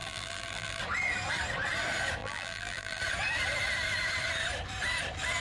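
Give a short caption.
Huina RC excavator's small electric motors and plastic-and-metal gearboxes whirring, a high mechanical whine that rises and falls in pitch several times as the machine drives on its tracks and turns.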